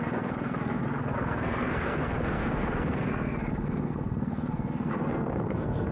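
Royal Enfield Classic's single-cylinder engine running steadily as the motorcycle cruises along the road.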